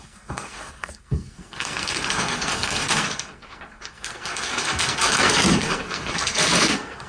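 Shower curtain being pulled open along its rod and then drawn back, its metal hooks rattling and scraping along the rod and the fabric rustling, in two long stretches with a sharp clack near the end.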